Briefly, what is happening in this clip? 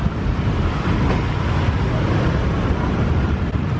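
Motorcycle taxi riding along a busy town street: steady engine and road noise heard from on the bike, with a heavy low rumble and passing traffic.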